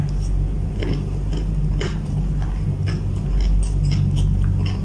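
A person chewing food, with irregular small wet clicks and crackles as fingers pick food from a plastic takeaway tray. A steady low hum runs underneath.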